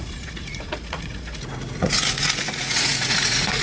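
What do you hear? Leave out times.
Mackerel fillet sizzling in oil in a frying pan.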